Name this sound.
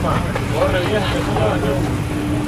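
baseball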